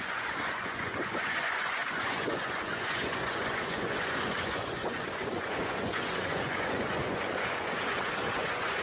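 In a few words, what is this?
wind noise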